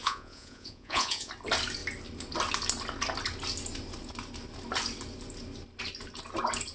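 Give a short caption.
Goslings dabbling and splashing in shallow bathtub water, in short irregular splashes.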